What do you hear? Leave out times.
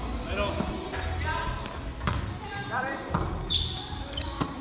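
Players' voices calling and talking in an echoing gymnasium, with several sharp thuds of a volleyball being hit and bouncing on the hardwood floor.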